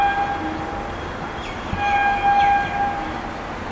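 Two faint, distant train horn blasts, each about a second long at one steady pitch, the second starting about two seconds in.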